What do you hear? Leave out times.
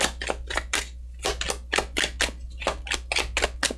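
Tarot deck being shuffled by hand.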